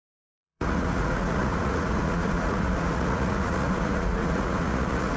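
Silence, then a sportfishing boat running at speed starts abruptly about half a second in: a steady engine drone mixed with the rush of its churning wake.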